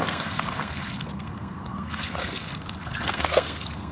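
Hooked smallmouth bass thrashing and splashing at the water's surface as it is played toward the bank. The splashes come irregularly over a steady low rumble, and the loudest is about three and a half seconds in.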